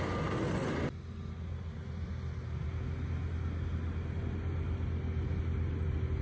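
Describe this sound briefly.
A Shantui DH17 C2 crawler bulldozer's diesel engine works hard under load as the blade pushes dirt and stone, over a dense rattle of tracks and spoil.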